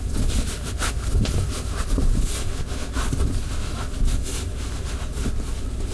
wiping hands in towel
wiping-hands-in-towel, wiping-hands, towel, washing, bathroom